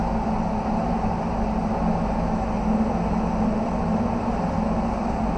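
Spray booth ventilation fans running: a steady rush of air with a constant low hum.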